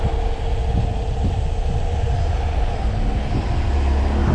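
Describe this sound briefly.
Steady rush of wind over the microphone and tyre noise from a Brompton folding bike speeding downhill.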